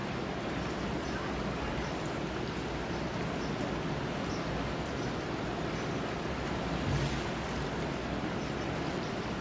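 Steady wash of distant ocean surf with outdoor ambience and an uneven low rumble, rising briefly louder about seven seconds in.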